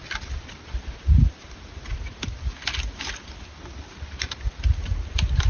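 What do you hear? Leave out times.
Light, irregular clicks and crackles of wooden sticks and a binding being worked by hand as a joint of a pole frame is lashed.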